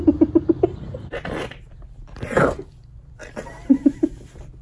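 A woman laughing: a quick run of pitched laughs in the first second, then breathy laughter, with a few more short laughs near the end.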